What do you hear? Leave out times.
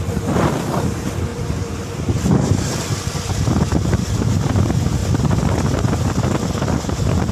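Wind buffeting a phone microphone on a moving motorcycle, an uneven low rumble of rushing air with road noise beneath.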